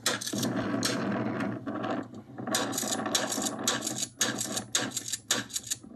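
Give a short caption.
Sound of a played-back video coming through a computer's speakers.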